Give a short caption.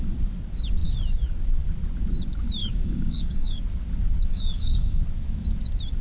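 A small bird calling.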